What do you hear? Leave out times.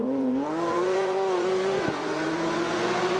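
Porsche 911 rally cars' flat-six engines at race load, revving hard and dropping back through gear changes and lifts as cars pass one after another, with quieter stretches between passes.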